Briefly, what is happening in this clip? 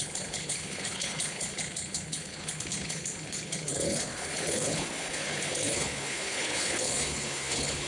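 Fantic Issimo 50 moped's small two-stroke engine idling with a steady, even beat.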